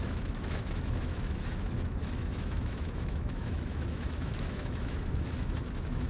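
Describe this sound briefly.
Steady road noise inside a moving Chevrolet Spark's cabin: tyre roar and engine hum, with no change in level.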